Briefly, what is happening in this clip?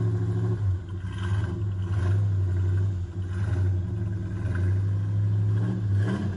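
1968 Dodge Charger R/T's V8 running cold shortly after a cold start, idling steadily with several short throttle blips as the car pulls slowly away.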